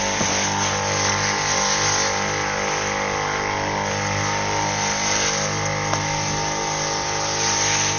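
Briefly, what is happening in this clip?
Motorised crop sprayer running with a steady humming drone.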